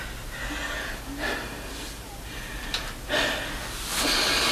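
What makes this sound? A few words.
breathing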